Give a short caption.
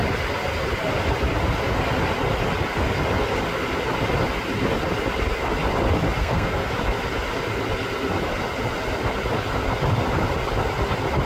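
Fishing boat under way.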